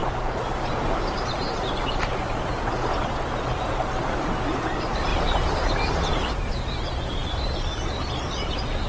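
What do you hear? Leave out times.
Steady rush of the San River's flowing water.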